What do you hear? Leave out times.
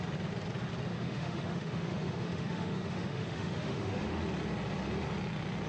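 Racing go-kart engine heard close from onboard, running loud with its pitch rising and falling as the throttle changes, with other kart engines close by.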